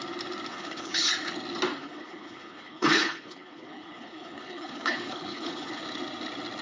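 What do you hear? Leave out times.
Benchtop drill press motor running steadily while drilling through thin steel plates, with a few short, louder moments as the bit cuts.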